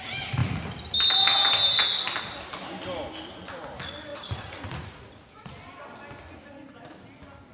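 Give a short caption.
Handball match in a sports hall: a ball bouncing on the court floor with shoe and body impacts, and players and spectators calling out.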